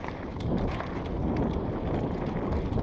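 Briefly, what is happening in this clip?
Downhill mountain bike running fast over a rough dirt and gravel trail.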